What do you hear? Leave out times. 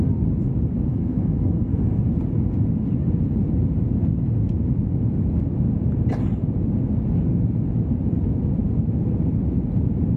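Steady engine and rushing-air noise heard inside the cabin of an Airbus A321 on final approach.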